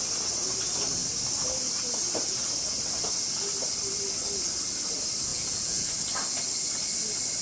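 Steady high-pitched insect chorus droning without a break, with faint voices underneath.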